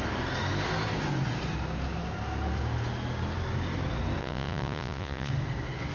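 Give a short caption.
A motor vehicle's engine running as a low rumble, with a faint whine rising slowly in pitch.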